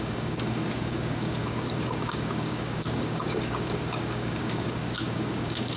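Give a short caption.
Close-up mouth sounds of chewing fettuccine alfredo and garlic bread: soft wet smacks and small clicks scattered irregularly throughout, over a steady low hum.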